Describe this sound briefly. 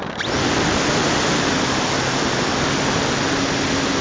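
Onboard sound of a Multiplex Panda Sport RC plane in flight: its electric motor and propeller running, with heavy wind rush on the plane's own microphone.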